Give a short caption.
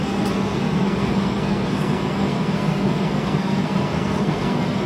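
Steady hum inside a TTC streetcar standing or creeping along, with street traffic passing outside.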